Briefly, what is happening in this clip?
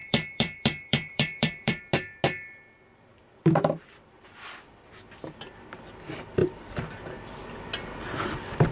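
Hammer striking a metal drift held against an air-cooled VW Beetle cylinder head, driving a part out of the head.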